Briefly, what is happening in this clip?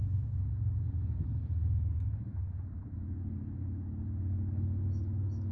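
A steady low engine hum.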